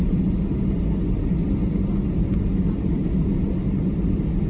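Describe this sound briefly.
Steady cabin noise inside a Boeing 737-800 on approach to land: the low drone of its CFM56 engines and the rush of air over the fuselage, with a hum near the bottom.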